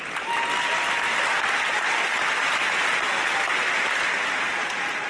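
Large arena crowd applauding, a dense patter of many hands clapping that builds over the first couple of seconds and eases near the end.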